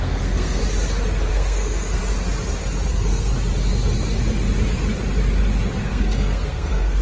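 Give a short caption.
Passenger carriages of a departing diesel-hauled train rolling past at low speed: a steady rumble of wheels on rail.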